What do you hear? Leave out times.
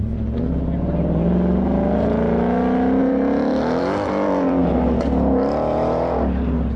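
Cars accelerating away one after another, their engines revving up and down.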